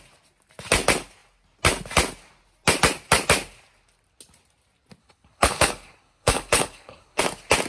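A Limited-division competition pistol fired in quick pairs, two shots about a quarter second apart, pair after pair roughly once a second, with a pause of about two seconds near the middle.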